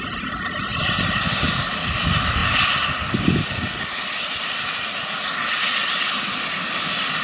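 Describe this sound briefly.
Small steam locomotive hauling carriages as it approaches, its running and exhaust noise growing steadily louder, with irregular low rumbles along the way.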